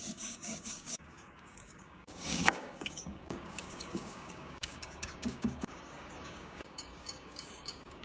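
Knife sawing through a shark fillet on a plastic cutting board, about four short strokes a second, then wet squelching and rubbing as a gloved hand works grated ginger over the fillets.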